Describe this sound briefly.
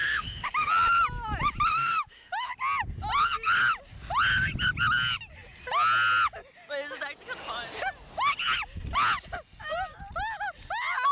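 Two children screaming on a Slingshot reverse-bungee ride as it launches them upward.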